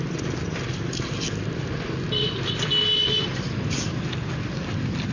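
A small knife cutting into the flesh of a peeled pineapple in a few short crackling clicks, over a steady low rumble. A brief high-pitched whine comes about halfway through and is the loudest sound.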